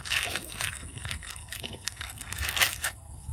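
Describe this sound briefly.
A macaque biting into and chewing a piece of orange fruit.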